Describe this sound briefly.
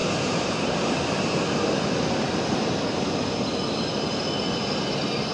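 E7 series Shinkansen train rolling slowly past into the station platform, a steady rumble of wheels on rail.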